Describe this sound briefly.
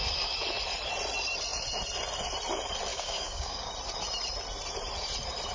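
Plastic toy helicopter pushed by hand on its wheels along a rough concrete surface: a steady rolling grind with a high whirring whine that drifts slightly up and down in pitch.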